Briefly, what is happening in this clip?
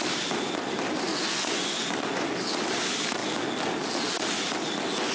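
Mascletà firecrackers going off in a dense, continuous barrage.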